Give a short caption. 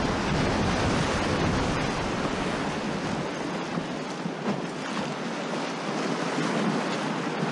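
Whitewater rapids rushing steadily around an open canoe.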